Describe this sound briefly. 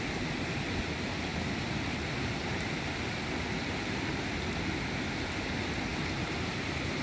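Steady rush of flowing river water, an even unbroken noise.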